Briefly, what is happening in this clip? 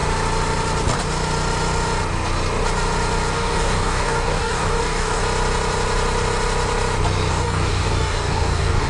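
Yamaha FZ-07's 689 cc parallel-twin engine running during a ride.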